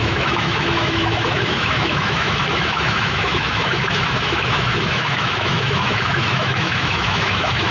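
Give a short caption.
Steady running water of a small stream trickling.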